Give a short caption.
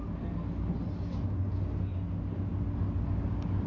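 Interior of an MTR East Rail Line MLR (Metro-Cammell) electric multiple unit running, heard beside the doors: a steady rumble of the train on the track with a constant low hum.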